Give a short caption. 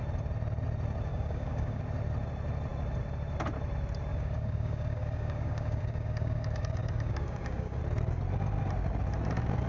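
Motorcycle engine idling steadily in traffic.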